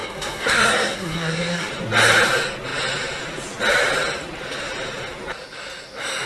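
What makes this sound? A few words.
breathing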